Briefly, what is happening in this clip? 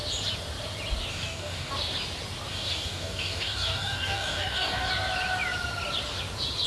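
Many small songbirds chirping and twittering.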